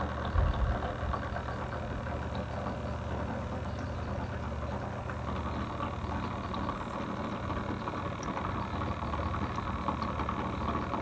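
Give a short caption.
Steady electric motor hum, such as a water pump or air pump.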